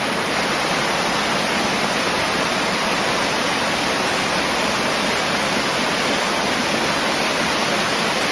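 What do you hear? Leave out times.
Rain-swollen mountain stream rushing and cascading over rocks below a small waterfall, a steady, even wash of water running high after days of rain.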